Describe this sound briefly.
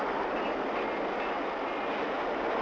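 Steady mechanical rumble and rattle of a ship's deck machinery as its mooring lines are cast off.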